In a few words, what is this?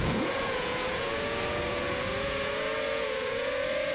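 quadcopter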